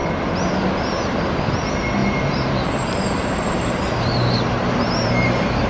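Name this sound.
diesel locomotive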